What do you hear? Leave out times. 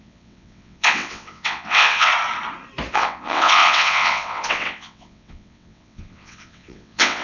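Toy monster trucks clattering and rolling on wooden and plastic ramps: a string of sharp knocks and rattles.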